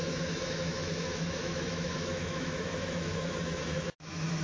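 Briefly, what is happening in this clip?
A metal spoon stirs and scrapes chunks of vegetable in thick masala inside a steel pressure cooker.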